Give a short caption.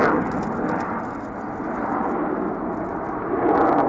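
JASDF F-15J fighter jet's twin turbofan engines roaring in a low flyby and turn.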